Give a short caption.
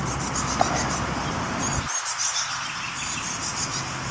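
Insects chirping in short, high-pitched runs that repeat over and over.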